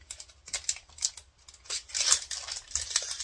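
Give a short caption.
Foil Pokémon TCG booster-pack wrappers crinkling and tearing open.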